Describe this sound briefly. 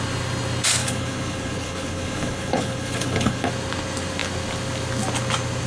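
A kitten and an adult cat wrestling.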